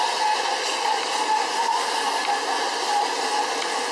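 Large-scale garden model train running on its track: a steady rolling and motor noise, with a few faint clicks of the wheels over the rail joints.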